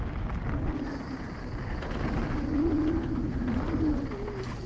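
Santa Cruz V10 downhill mountain bike rolling fast down a dirt trail, heard from a rider-mounted camera: a steady rush of wind on the microphone mixed with knobbly tyres running over dirt and a few small knocks from the bike.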